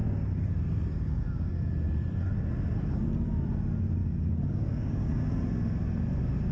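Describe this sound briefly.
ATV engines running close by, the nearest one's pitch wavering up and down with the throttle.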